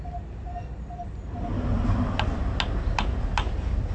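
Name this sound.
hammer taps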